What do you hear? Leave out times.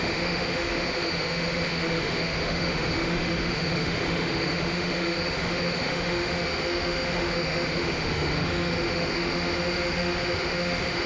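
Syma quadcopter's small electric motors and propellers running in flight: a steady whine made of several held tones over a hum and rush, heard close up from the drone's own camera.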